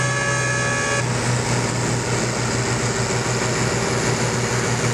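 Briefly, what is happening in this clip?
John Deere farm tractor's diesel engine working at full throttle under load as it drags a weight-transfer sled.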